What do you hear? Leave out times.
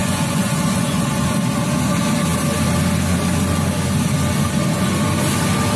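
Steady low roar of a gas burner under a large wok of oil, with the hiss of tofu deep-frying.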